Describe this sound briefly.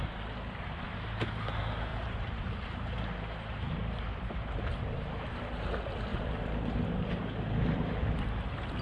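Wind rumbling on the microphone and water slapping against a fishing kayak on open choppy water, a steady low noise.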